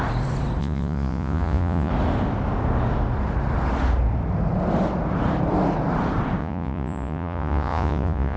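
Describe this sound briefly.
Continuous outdoor road noise: a steady low rolling rumble with cars passing.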